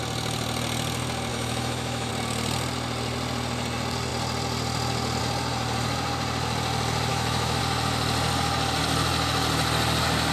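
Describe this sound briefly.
Mahindra 275 DI SP Plus tractor's three-cylinder diesel engine running steadily under load while churning through a flooded paddy field.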